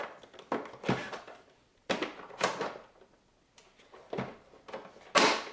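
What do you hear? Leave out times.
Plastic housing panels of a Saeco Talea Ring Plus espresso machine being pried and pulled apart by hand: irregular clicks, knocks and creaks of the plastic parts, with a few sharper, louder clicks scattered among quieter rubbing and handling noise.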